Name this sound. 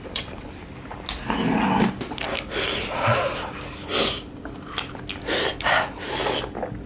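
breathing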